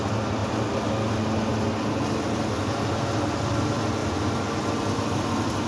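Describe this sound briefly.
Patos stationary threshing machine running steadily under load, its belt-driven drum and fan churning through straw and grain, over a steady low drone.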